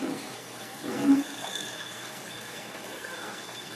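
Water swirling in a glass beaker on a Stir-Plate 3000 magnetic stirrer as its speed is turned up, with a faint high steady whine. A short low sound stands out about a second in.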